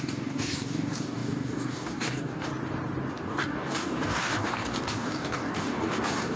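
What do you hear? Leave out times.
Town park ambience: a steady background hum of traffic.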